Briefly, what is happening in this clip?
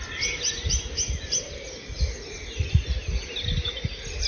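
Many songbirds singing and chirping together in short trills and calls.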